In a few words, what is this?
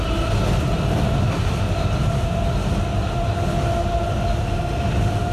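electric train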